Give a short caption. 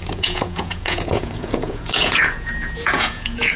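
Small pieces of slime handled by hand, stretched and pulled apart, giving faint sticky tearing sounds and scattered soft clicks and snaps.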